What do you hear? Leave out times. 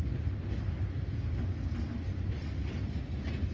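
Capital Connection passenger train's carriages rolling past close by and moving away.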